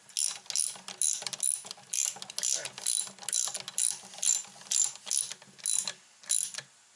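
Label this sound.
ratchet wrench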